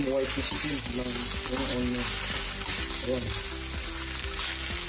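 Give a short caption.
Garlic fried rice sizzling in a hot wok while it is stirred with a spatula, with a steady hiss and irregular sharp knocks and scrapes of the spatula against the pan.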